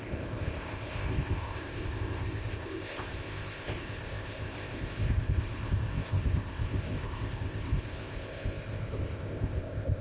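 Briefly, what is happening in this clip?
Doosan DX225LCA crawler excavator's diesel engine running steadily with a low drone as the machine digs and swings soil.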